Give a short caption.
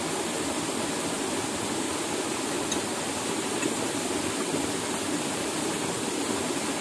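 Steady rushing water of a stream or small waterfall, an even noise without rhythm, with a few faint voices in the background.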